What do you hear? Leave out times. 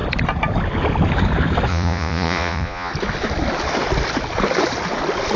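Legs wading through shallow bay water, a steady sloshing and swishing.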